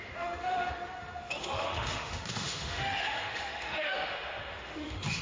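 Volleyball rally on an indoor court: the ball is struck sharply about three times, with drawn-out squeaks and calls from the court between the hits, all echoing in a large hall.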